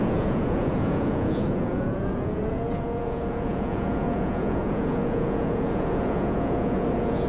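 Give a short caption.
Loud, steady rumble of an erupting volcano.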